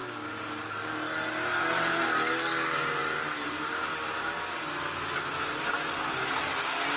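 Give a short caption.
Banger racing car's engine, heard from inside the cabin, revving up and down under hard driving with tyre noise.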